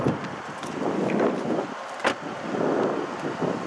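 Wind buffeting the microphone and handling noise from a handheld camera being carried, loudest as a low rumble right at the start, with a single sharp click a little past two seconds in.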